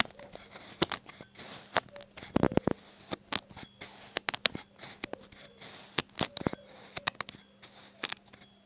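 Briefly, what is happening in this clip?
Metal fork pressing into and breaking up packed kinetic sand, making many irregular crunches and crackles, a few of them much louder than the rest.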